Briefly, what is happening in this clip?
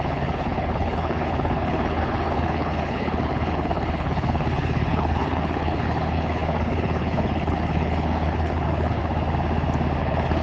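Aircraft engines running steadily: a constant low hum under a broad, even rush that does not change.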